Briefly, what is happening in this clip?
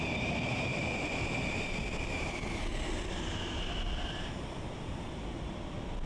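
Kawasaki M9 electric multiple-unit train moving through the station.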